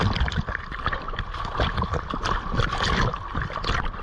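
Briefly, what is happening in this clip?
Sea water splashing and gurgling close to the microphone, with many sharp knocks and heavier sloshes now and then.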